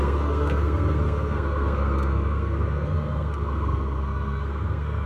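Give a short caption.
Tractor diesel engine running steadily under load as it pulls a rotary tiller through the soil.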